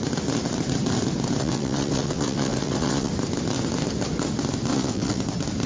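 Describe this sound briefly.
A dense, continuous barrage of fireworks and firecrackers: rapid crackling bangs packed one on another over a steady low rumble.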